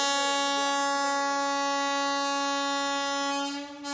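Train horn of the Vande Bharat Express sounding one long, steady blast. It breaks off near the end and is followed by the start of a short second blast, signalling the train's departure from the platform.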